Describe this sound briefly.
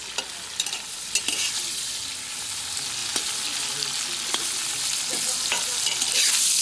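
Meat and onion rings sizzling in hot oil in a plov pot, stirred with a metal skimmer that clicks and scrapes against the pot now and then.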